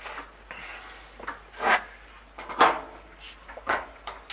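Handling noise: a string of short rustles and knocks as objects are moved about on a grill side table, the two loudest about two and three seconds in.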